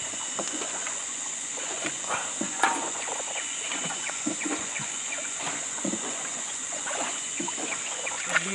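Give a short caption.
River water sloshing and splashing around a wooden dugout canoe and a man wading in the shallows.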